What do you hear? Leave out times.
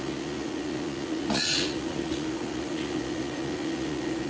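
Noodles being tossed with a spatula in a stone-coated wok.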